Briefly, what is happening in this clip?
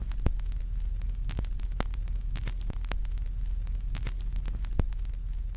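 Vinyl record surface noise: steady hiss and a low hum, with irregular crackles and pops from the needle in the groove.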